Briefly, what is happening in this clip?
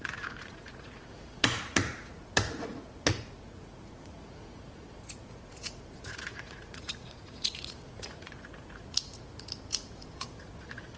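Eggshells crackling and snapping as hard-boiled eggs are cracked and peeled by hand, in irregular small bursts.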